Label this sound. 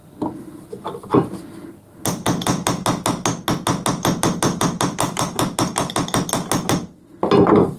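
hammer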